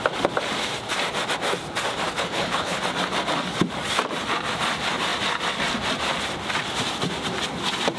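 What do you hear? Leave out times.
Detailing brush scrubbing a foam-covered car engine bay: bristles rubbing over plastic and metal in rapid back-and-forth strokes, kept up steadily throughout.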